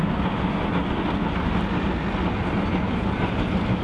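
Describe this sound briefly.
Blackpool heritage trams running on street track: a steady running hum with wheels clicking over the rails.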